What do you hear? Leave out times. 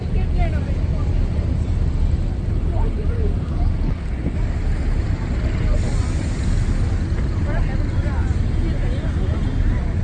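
City street ambience: a steady low rumble of road traffic and buses, with snatches of passers-by talking.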